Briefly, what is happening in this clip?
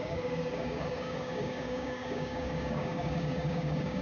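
Bambu Lab X1-Carbon 3D printer running a print: a steady fan hum under the whir of the moving print head.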